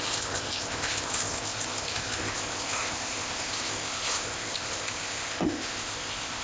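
Corn tortillas frying in shallow oil in a skillet: a steady, faint sizzle with scattered light crackles as they are turned with metal tongs. A short, louder low sound about five and a half seconds in.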